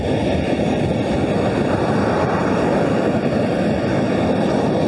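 Wind buffeting the microphone over the wash of waves on a shingle beach, a steady, even roar with no breaks.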